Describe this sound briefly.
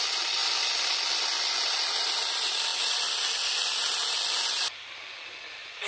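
Electric angle grinder with a chainsaw adapter running, its chain cutting through a wooden log.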